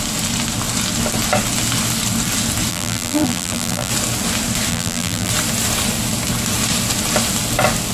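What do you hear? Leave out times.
Diced white onions sizzling in oil in a non-stick frying pan, stirred with a spatula. A steady frying hiss with a few short knocks of the spatula against the pan.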